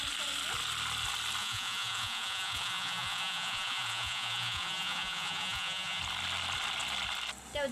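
Yogurt-marinated boneless chicken sizzling loudly in hot oil in a pot as it is added, a steady frying hiss that cuts off suddenly near the end.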